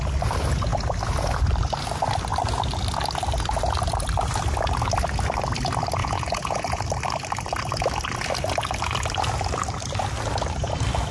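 A thin stream of water falling from a rockery into an ornamental pond, a continuous trickling splash that is loudest through the middle.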